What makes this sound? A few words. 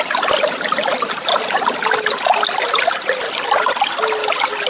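water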